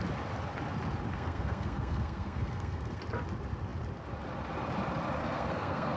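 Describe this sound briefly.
Classic Crosville double-decker bus's engine running as the bus drives slowly past at close range.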